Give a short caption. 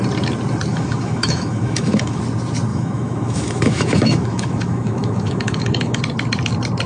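Small kitchen handling sounds: scattered clinks, taps and scrapes of a spoon, mug and containers, as sugar is spooned and stirred into a mug.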